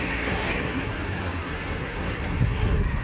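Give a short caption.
Road traffic passing, with cars swelling in and out, over the steady running of a truck-mounted crane's engine.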